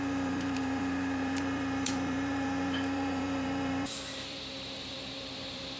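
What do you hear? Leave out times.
Starmix shop vacuum switched on: its motor spins up quickly and runs with a steady whine.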